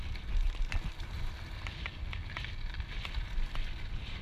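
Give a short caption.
Scott Genius mountain bike riding over dirt singletrack: steady wind buffeting on the camera microphone, with tyre noise and many sharp clicks and rattles from the bike over rough, rocky ground.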